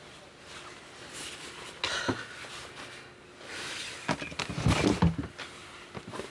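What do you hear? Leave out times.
Handling noises at a plastic chest of drawers: a drawer pulled open and its contents rummaged as a container is taken out, with a few soft knocks.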